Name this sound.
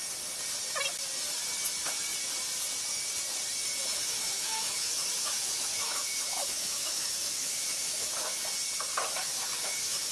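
hiss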